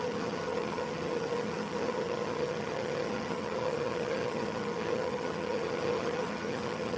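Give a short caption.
Cable car power house drive machinery running: electric drive motors, gearboxes and cable winding sheaves give a constant mechanical hum with a clear steady tone, under a lower drone that swells and fades.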